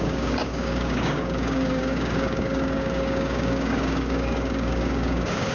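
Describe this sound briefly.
Sumitomo SH210 long-reach excavator's diesel engine running steadily under working load, with a constant hum and a few short knocks as it digs and swings sediment into a dump truck.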